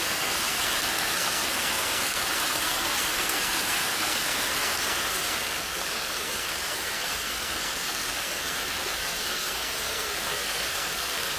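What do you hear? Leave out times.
Steady rush of flowing water.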